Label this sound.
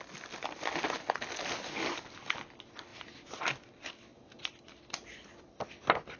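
plastic mailer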